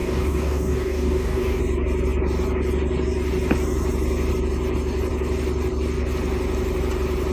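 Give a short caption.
Bulk cement tanker truck running steadily while its air compressor blows cement powder out through the discharge hose: an unchanging mechanical drone with two steady tones over a low rumble.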